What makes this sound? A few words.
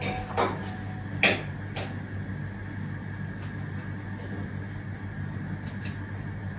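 water tap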